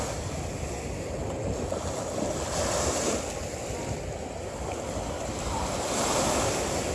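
Small waves washing up on a sandy beach, the fizz of breaking foam swelling about every three seconds. Wind rumbles on the microphone underneath.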